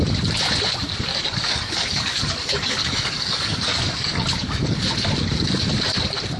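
Wind gusting across the microphone, with small waves lapping against the wooden dock and its pilings.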